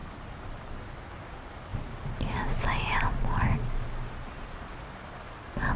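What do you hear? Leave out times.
A woman's soft whispering in three short breathy phrases, with quiet pauses between them.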